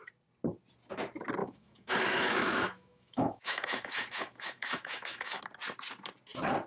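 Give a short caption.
Ratchet wrench with a socket clicking in several quick runs as bolts are backed out of a chainsaw engine's fan housing.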